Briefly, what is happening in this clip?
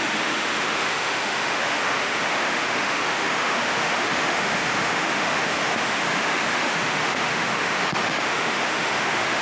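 Heavy tropical downpour: a steady hiss of pouring rain.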